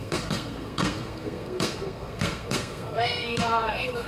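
Basketball dribbled on a hard polished floor: about eight sharp bounces at an uneven pace.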